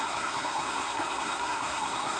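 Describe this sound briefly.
VEVOR 4500 psi portable PCP high-pressure air compressor running while it fills a carbon-fibre air bottle. The piston pump pulses steadily under a hiss and fan hum.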